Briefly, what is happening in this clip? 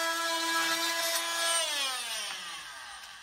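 Corded oscillating multi-tool running steadily as it cuts protruding wooden door shims flush, a steady buzzing hum.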